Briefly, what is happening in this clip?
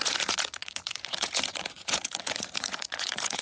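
Foil blind-bag toy packet crinkling and crackling as it is squeezed and pulled at to tear it open, the packet proving hard to open.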